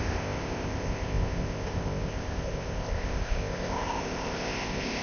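Steady low rumbling background noise, easing a little about three and a half seconds in.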